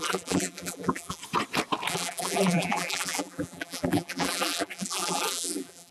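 Clear plastic bag crinkling around a bagged jersey, then a cardboard box lid being closed and the box slid across a table mat: a run of irregular crackles, rustles and scuffs.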